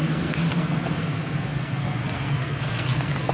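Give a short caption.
A 2021 Toyota Tacoma pickup's engine running low and steady as the truck crawls slowly over loose rock, with a few light clicks of stones under the tyres.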